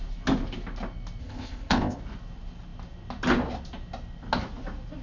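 About four sharp knocks and thumps from a stationary sport motorcycle and its rider's body as he shifts his weight from one side of the seat to the other.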